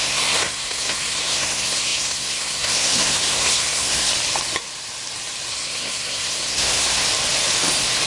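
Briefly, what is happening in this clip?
Julienned chicken breast sizzling as it fries in hot vegetable oil in a stainless steel pot, stirred with a wooden spatula. A steady frying hiss with a few sharp clicks.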